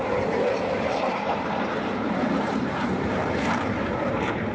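Jet noise from a Eurofighter Typhoon's two EJ200 turbofans as it flies overhead: a loud, steady rushing.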